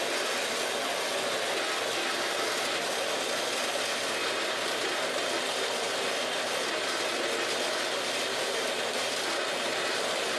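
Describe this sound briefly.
Harbor Freight 4x6 metal-cutting bandsaw running steadily, its blade sawing through a flat steel bar in the vise.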